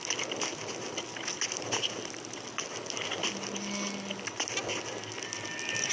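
Underwater sound with a faint steady hiss and sharp, irregular clicks about every second or two. A brief low hum comes in about halfway through, and a hiss starts to rise just before the end.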